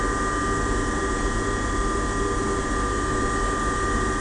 Jacksons of Reading basement, Jacksons Corner, Reading, UK - The engine of the Lamson pneumatic change chute system in the basement of Jackson's department store
Jacksons of Reading was a family-owned department store in Reading opened in 1875 by Edward Jackson. The store was kept in the family, and traded goods to the public until December 2013. After its closure, in January 2014, all of the old shop fittings and fixtures - including the last fully operational pneumatic change chute system in the UK - were offered up for sale by public auction. Folk were invited to enter the store to view all the lots in advance of the "everything must go" sale auction on Saturday 4th January, 2014. The viewing and the auction provided opportunities to explore all the hidden corners and floors of the shop which were closed off while Jacksons was still trading. This is the drone of the engine in the basement which powered the Lamson Engineering pneumatic change chute system (installed in the 1940s); the Lamson change chute system was bought for £900 by the man who has maintained it for the last 20 years.
West Berkshire, UK, 3 January